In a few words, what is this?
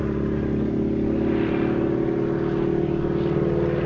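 propeller aircraft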